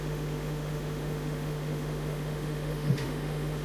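Room tone of a lecture hall: a steady low electrical hum with a faint even hiss, and one brief faint sound about three seconds in.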